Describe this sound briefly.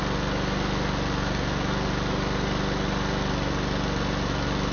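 Mountfield RSC100 single-cylinder engine on a rotary push lawn mower running steadily just after starting on choke.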